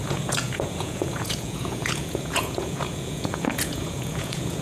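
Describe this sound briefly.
Close-up chewing of a KFC crispy chicken burger.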